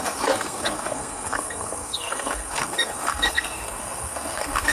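A few short bird chirps, each falling in pitch, over a faint outdoor background, with scattered light clicks and taps.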